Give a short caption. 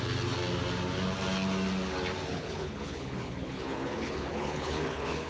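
Speedway motorcycles racing, their 500cc single-cylinder methanol engines running hard.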